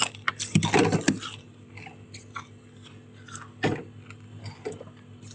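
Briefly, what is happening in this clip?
Crisp crunching of freezer frost.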